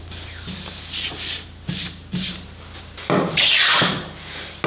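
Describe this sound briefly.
Hand plane taking five long strokes along a wooden seat blank.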